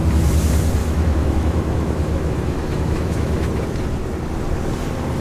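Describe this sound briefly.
A ferry's engine runs with a steady low drone while the boat crosses choppy water. Wind buffets the microphone and waves wash along the hull.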